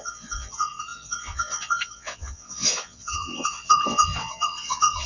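Bells on a crowded herd of goats clinking irregularly in a pen, with soft footsteps about once a second.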